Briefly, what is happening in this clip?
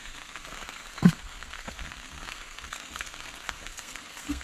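Rain falling steadily: an even hiss of many small drop patters, with scattered louder drips.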